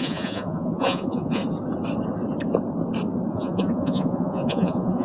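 Close-up biting and chewing of an ice cream cone (a dip cone): a burst of small crunches and crackles as it is bitten, then scattered chewing clicks. A low steady hum sits underneath.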